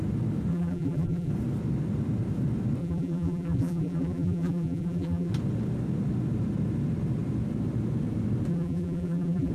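Steady roar of a jet airliner's engines and airflow heard from a window seat inside the cabin, a constant low rush that does not change.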